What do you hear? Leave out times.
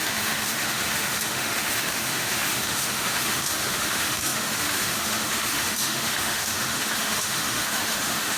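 Paper shopping bag making machine with handles running: a steady mechanical hum and clatter with frequent sharp clicks from its moving parts.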